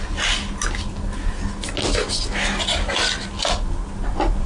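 Light clicks, taps and rustles of a plastic powered-respirator headpiece and visor being handled and slid together, the sharpest clicks a little after three seconds in, over a faint steady low hum.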